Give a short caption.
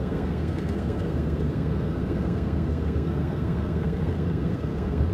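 Running noise of an SNCF BB 27300 electric locomotive at speed, heard inside its cab: a steady rumble from wheels and running gear with a faint, steady high whine. There are a few short sharp clicks.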